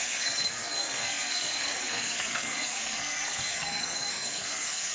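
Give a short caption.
Automatic bottle case-packing machine and its bottle conveyor running: a steady machine hiss and whir with a thin, steady high whine.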